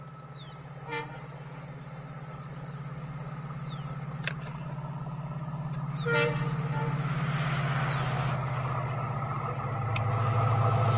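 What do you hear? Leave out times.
EMD WDP4D diesel locomotive approaching at speed.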